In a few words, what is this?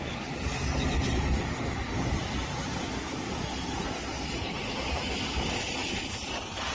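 engine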